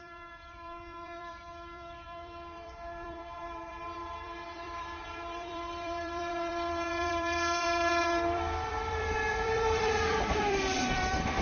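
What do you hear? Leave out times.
A WAP-7 electric locomotive sounds its horn continuously as it approaches at high speed.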